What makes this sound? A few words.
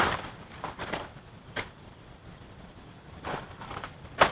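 person working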